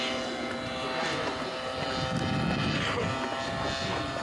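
CAP 580 aerobatic plane's engine and propeller droning steadily in flight, a high, even tone.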